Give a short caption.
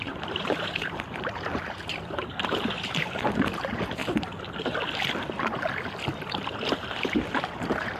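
Water splashing and lapping around an inflatable kayak as it is paddled, an uneven wash of small splashes.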